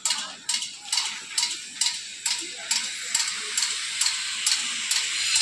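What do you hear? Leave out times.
An insect calling.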